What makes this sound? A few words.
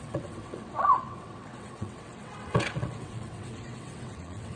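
marker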